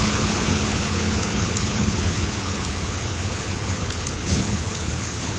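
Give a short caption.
A steady low mechanical hum from a machine running nearby.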